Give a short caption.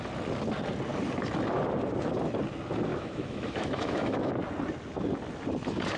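Strong wind buffeting the GoPro's microphone in gusts while a mountain bike rolls down a rocky gravel trail, its tyres crunching over stones and the bike rattling.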